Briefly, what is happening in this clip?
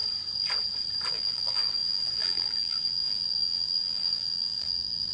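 Insects trilling in one steady, unbroken high tone, with scattered light clicks and knocks now and then.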